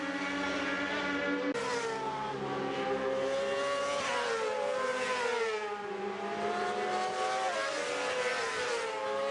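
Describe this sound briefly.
Several racing motorcycle engines at high revs, overlapping. Their pitch climbs steadily through each gear, drops sharply at each upshift and at times slides down as the bikes slow.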